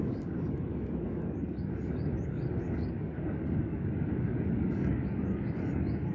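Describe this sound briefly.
Steady low rumble of Blue Impulse Kawasaki T-4 jet aircraft flying overhead, swelling and easing slowly. A bird chirps over it in repeated short, high, upward-flicking notes.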